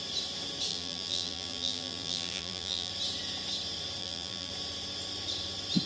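Insects trilling steadily and high-pitched, with short chirps repeating about twice a second through the first half. A single brief low thump sounds about five and a half seconds in.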